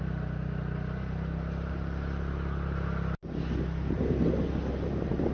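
Motor vehicle engine running steadily, a low even hum. After a brief break a little past halfway, a rougher, busier sound joins in above the hum.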